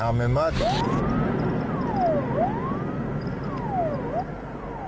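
A man speaks briefly; then, about a second in, a siren starts wailing, its pitch rising and falling about every second and a half and slowly getting quieter.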